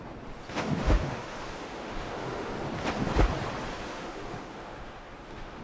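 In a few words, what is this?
water splashing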